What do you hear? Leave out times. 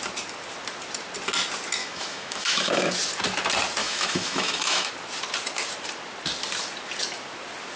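Laptop plastic case and metal parts being handled by hand during disassembly: scattered clicks, taps and small rattles in irregular bunches.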